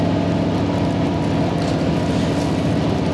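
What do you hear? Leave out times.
Diesel engine and running gear of a KiHa 110 series railcar heard from inside the cabin as it pulls away from a station and gathers speed.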